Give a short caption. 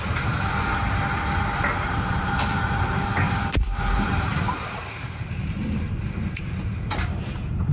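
Handling noise from a Beretta 92 FS 9 mm pistol.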